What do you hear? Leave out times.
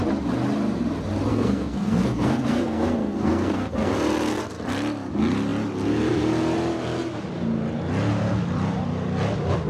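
A rock bouncer's 500-cubic-inch big-block Ford V8 revving hard again and again under full throttle while climbing, its pitch rising and falling with each burst of throttle.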